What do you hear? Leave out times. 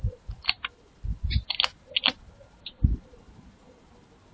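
Magpie pecking at a nut in its shell on a wooden platform: irregular sharp clicking taps of the beak, some in quick runs of two or three, with a few dull thumps in between.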